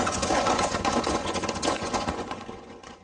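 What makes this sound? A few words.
clattering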